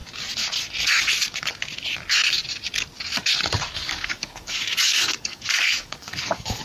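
Paper pages of a thick hardcover comics book being leafed through by hand: about four brief rustling swishes as the pages turn, with light ticks of fingers on paper between them.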